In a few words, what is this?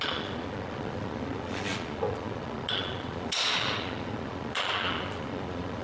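hammer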